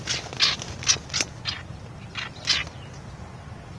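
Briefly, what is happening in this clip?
Red-whiskered bulbul caught in a noose snare giving harsh distress calls.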